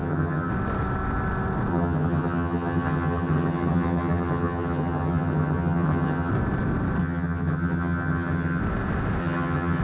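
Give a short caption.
Tuned Gilera Runner 50 scooter's two-stroke single-cylinder engine with a Stage6 exhaust, held at full throttle near top speed: a steady, high-revving drone over wind and road noise.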